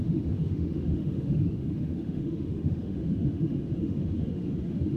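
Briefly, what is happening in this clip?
Steady cabin rumble of an Airbus A320-family jet climbing after takeoff: engine and airflow noise heard from a window seat.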